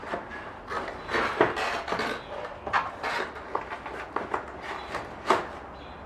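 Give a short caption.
Cardboard packaging being handled.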